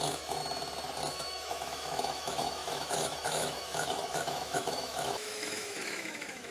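KENT Smart Chef 150 W electric hand mixer running steadily, its twin beaters whipping chilled fresh cream in a glass bowl. Near the end the motor whine slides down in pitch and fades as it winds down.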